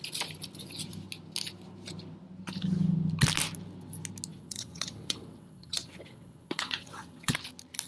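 Paper craft being handled with sticky tape: irregular crinkling and rustling with short snaps, the sharpest about three and a half seconds in and another near the end.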